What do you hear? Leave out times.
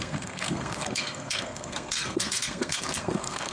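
Plastic candy wrapper crinkling as it is torn open and squeezed, in irregular bursts, with small chocolate buttons dropping onto a steel plate.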